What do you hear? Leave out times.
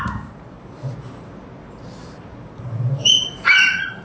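Pug barking and yelping while its ear is cleaned with a cotton swab.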